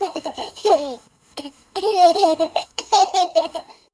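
A young child's voice giggling in several short bursts.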